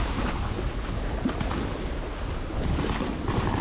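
Wind buffeting the microphone over the steady rush of the sea along a sailboat's hull: a low rumble with irregular rustling.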